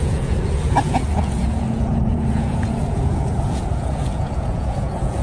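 Chickens clucking a few short times about half a second in, over a steady low rumble.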